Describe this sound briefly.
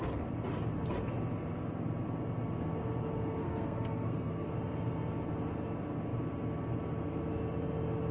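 John Deere 85G excavator's diesel engine running steadily while the machine digs, heard from inside the operator's cab.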